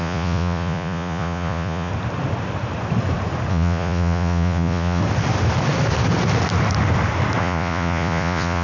Sea splashing on the beach covered full of snow.(-; and walking on snow.